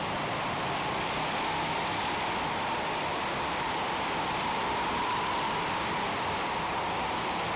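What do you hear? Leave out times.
Go-kart engines running continuously during a race inside an enclosed karting hall: a loud, steady din with one engine note that slowly rises and falls as the karts accelerate and slow.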